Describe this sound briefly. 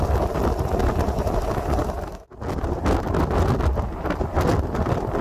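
Wind rushing and buffeting over the microphone from a vehicle moving at highway speed, with road and engine rumble underneath.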